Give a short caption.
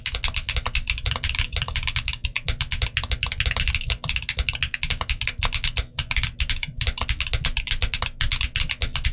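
Fast, continuous typing on a TG67 v3 mechanical keyboard fitted with Gateron Smoothie linear switches and Cherry-profile dye-sub PBT keycaps: a dense, steady run of keystrokes with no pauses longer than a moment.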